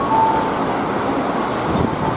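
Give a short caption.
Road traffic: cars and vans running and moving off.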